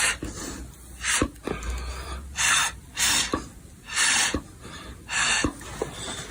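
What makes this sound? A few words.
breath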